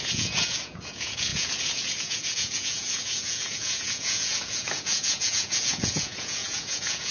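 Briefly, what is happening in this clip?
Wet 1500-grit sandpaper rubbing on a chrome exhaust tip in quick strokes to scrub off surface rust: a steady, scratchy hiss with a few short pauses.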